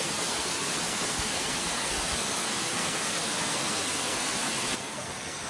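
Steady rush of falling water from a waterfall, an even hiss with no breaks. About four and a half seconds in it cuts off abruptly to a quieter steady hiss.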